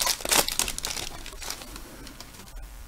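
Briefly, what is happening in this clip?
Crinkly wrapper of a Topps baseball card pack being torn open and crumpled by hand.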